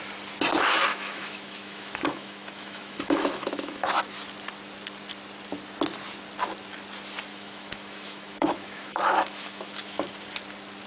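Hard plastic pieces handled on a tabletop: scattered sharp clicks and knocks as they are set down and picked up, with a few brief rustles, over a faint steady hum.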